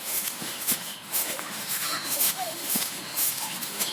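Footsteps swishing through long tussocky grass at about two strides a second.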